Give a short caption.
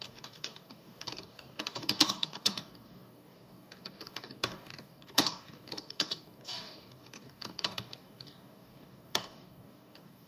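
Typing on a computer keyboard: irregular runs of key clicks separated by short pauses, with a few louder single key presses.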